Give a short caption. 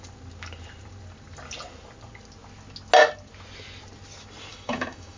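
Kitchen utensils knocking against a cooking pot: three sharp clinks.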